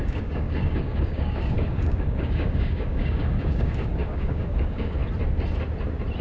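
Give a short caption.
GWR King class four-cylinder 4-6-0 steam locomotive No. 6023 'King Edward II' working a train of coaches away from a station.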